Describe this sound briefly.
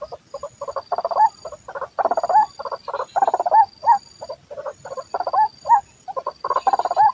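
White-breasted waterhen (ruak-ruak) calling.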